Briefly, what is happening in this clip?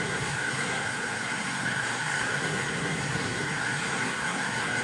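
Pulsed-coil electric motor turning a generator, running steadily with a constant high whine over a low electrical hum as the generator starts to be loaded.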